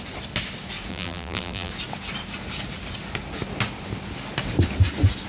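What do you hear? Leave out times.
Chalk writing on a blackboard: faint scratching strokes.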